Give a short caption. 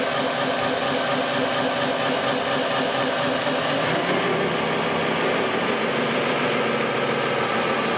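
Radio-controlled model construction machines running: a steady engine-like drone mixed with motor whine whose pitch shifts up and down from time to time.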